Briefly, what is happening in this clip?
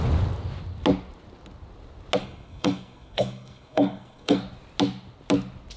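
A heavily modified MOD survival knife chopping into a seasoned, dead-standing log that is getting hard.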